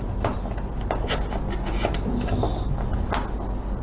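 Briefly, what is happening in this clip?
Hand screwdriver turning a screw into a metal alligator clip: quiet, irregular clicks and light scraping of metal on metal.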